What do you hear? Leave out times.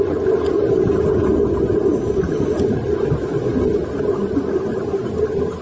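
Underwater ambience recorded through a camera housing: a steady muffled rumble with irregular surges, among them the bubbling of scuba divers' exhaled breath.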